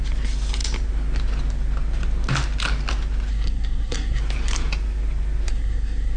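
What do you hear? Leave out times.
Baseball trading cards being handled, with one card slid into a soft plastic penny sleeve: scattered light clicks and rustles of card stock and plastic over a steady low hum.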